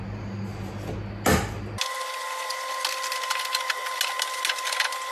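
Plastic clips of a Range Rover Sport's tailgate trim strip cracking and clicking as the strip is pried loose: a single loud rustle about one and a half seconds in, then a run of sharp irregular clicks and snaps for the last three seconds over a faint steady high tone.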